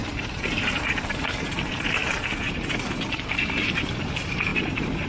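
Footsteps crunching on a loose gravel path at a walking pace, over a steady low rumble.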